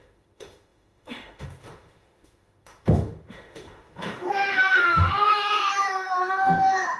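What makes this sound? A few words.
dumbbell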